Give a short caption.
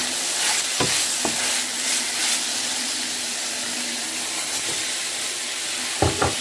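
Food sizzling steadily in a hot frying pan while a utensil stirs it, with sharp clicks and scrapes against the pan now and then.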